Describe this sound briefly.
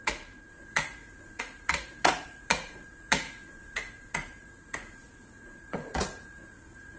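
Plastic rolling pin working dough on a plastic chopping board.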